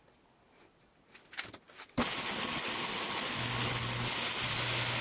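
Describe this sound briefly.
Metal lathe running and taking a turning cut on a shaft held between centres.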